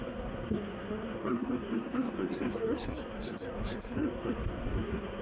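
Honeybees buzzing around an open hive, a steady hum, with a short run of high chirps about halfway through.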